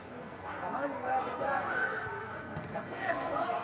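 Overlapping, indistinct voices of spectators and players calling out and chattering.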